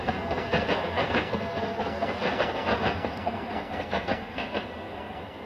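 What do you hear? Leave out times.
A passing passenger train's wheels clicking over rail joints in quick groups of clacks over a steady rail rumble. The sound fades gradually as the train pulls away.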